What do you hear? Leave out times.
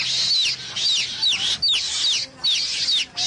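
Mongoose lure call played back.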